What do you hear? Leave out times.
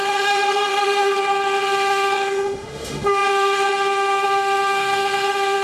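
GE U15C diesel-electric locomotive's horn sounding on one steady note, heard from the cab.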